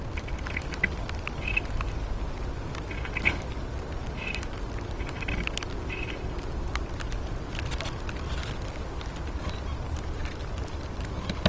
path of seasons, vineyard, piramida - soft rain, wires
12 August 2014, ~20:00